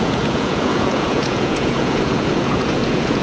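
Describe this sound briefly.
Steady outdoor rush of wind and water.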